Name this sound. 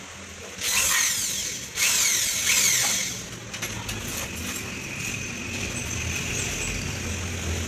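drill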